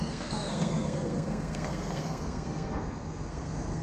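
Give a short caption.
Go-kart heard on board, running at speed around a track. Its pitch keeps rising and falling as it accelerates on the straights and slows for corners.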